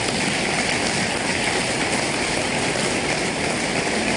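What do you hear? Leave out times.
Audience applauding: a dense, steady clatter of many hands clapping at once.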